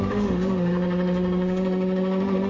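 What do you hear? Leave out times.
Toyota Corolla AE86 Levin rally car's four-cylinder engine, heard from inside the cabin, running hard at high revs at full throttle.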